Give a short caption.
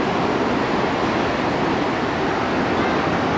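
Heavy storm surf breaking on a sandy beach: a continuous loud rush of waves.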